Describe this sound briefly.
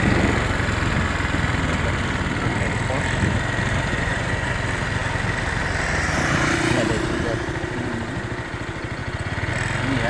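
A motorcycle running steadily along a paved road.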